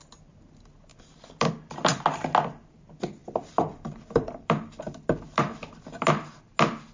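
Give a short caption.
Metal hand tools, a wire crimping tool and a pair of pliers, handled and knocked against each other and the bench: a run of sharp metallic clicks and clatters.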